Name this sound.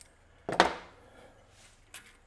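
bicycle cassette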